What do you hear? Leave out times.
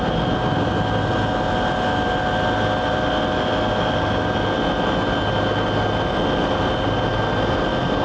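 Helicopter turbine engines and main rotor running steadily on the ground, heard from inside the cabin: a constant mechanical drone with a high turbine whine that wavers slightly in pitch.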